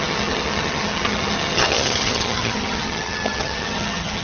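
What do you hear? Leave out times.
Rear-loading McNeilus garbage truck idling.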